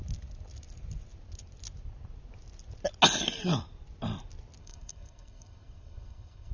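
A person coughs: one longer harsh cough about two and a half seconds in, then a shorter one just after. Faint scattered crackles of a cast net being handled run beneath.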